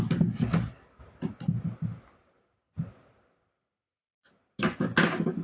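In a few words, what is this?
angle grinder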